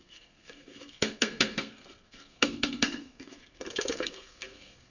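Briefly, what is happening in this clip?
The metal body of an old Demon Type 235 kerosene camping stove is knocked and shaken. First comes a run of sharp knocks.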